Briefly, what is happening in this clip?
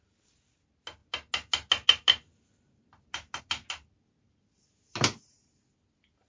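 Ratchet wrench on the crankshaft nut clicking in three short quick runs as the engine is turned over by hand.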